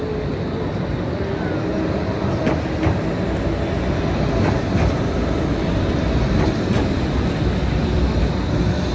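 Articulated low-floor electric tram rolling past close by. It makes a low rumble that grows steadily louder as it nears, with a faint steady hum.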